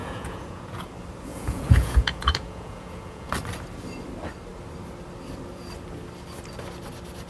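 Small metal carburettor parts being handled and fitted on a workbench: a few short, sharp clicks and light scrapes, spaced irregularly.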